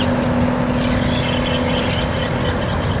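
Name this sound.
bird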